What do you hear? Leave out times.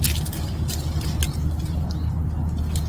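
Scissors snipping pepper-plant shoots, with leaves rustling.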